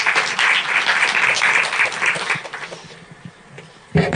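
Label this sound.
applause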